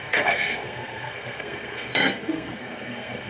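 A metal spoon clinking against a frying pan twice: a short clink soon after the start, then a louder one past the middle, each with a brief ring.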